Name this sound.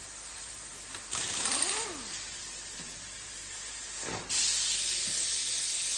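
impact wrench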